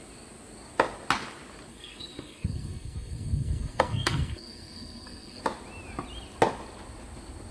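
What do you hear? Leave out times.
A tennis ball being struck by rackets and bouncing during serves and rallies.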